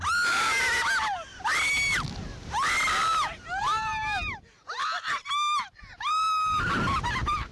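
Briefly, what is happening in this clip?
Riders screaming on a reverse-bungee slingshot ride in flight.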